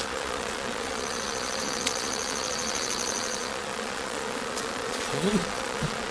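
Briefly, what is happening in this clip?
Honey bees buzzing steadily, a colony stirred up around frames of an opened hive.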